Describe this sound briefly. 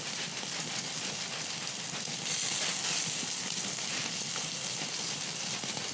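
Bacon sizzling on a wire grill over a wood campfire, with the fire crackling in small pops throughout and a few short louder hisses.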